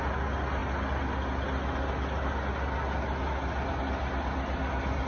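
Semi truck's diesel engine idling with a steady low rumble.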